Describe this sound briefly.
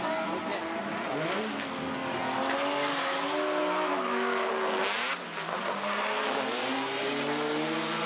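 Drift car engines revving hard, their pitch climbing and dropping again and again as the drivers work the throttle, with tyre screech over them.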